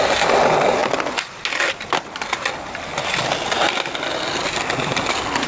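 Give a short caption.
Skateboard wheels rolling over smooth plaza pavement in long stretches, broken by sharp clacks of the board popping and landing.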